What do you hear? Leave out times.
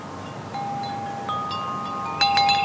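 Large wind chime with long metal tubes, struck at irregular moments by its wooden centre striker.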